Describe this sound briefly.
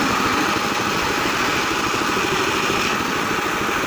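Band saw running steadily while its blade resaws a curved acacia blank into thin strips. The machine noise is continuous, its higher cutting sound shifting a few times as the wood is fed through.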